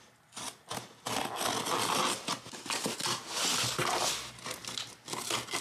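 Small folding scissors slitting the packing tape along a cardboard box's seam: a scratchy, ripping scrape with sharp clicks that starts about half a second in, then the cardboard flaps being pulled apart near the end.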